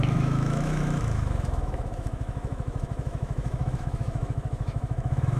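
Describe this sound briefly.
Yamaha R15 V3's 155 cc single-cylinder engine heard from the rider's seat at low speed on a rough dirt road.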